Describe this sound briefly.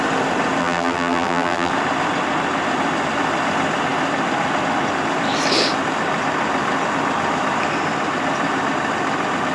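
Diesel engine of a Dodge 5500 bucket truck running steadily, driving the PTO hydraulic pump while the Altec boom raises and extends.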